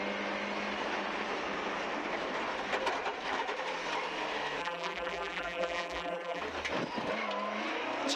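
Rally car's engine and road noise heard from inside the cabin at speed, loud and steady, the engine note shifting as the car threads a hay-bale chicane.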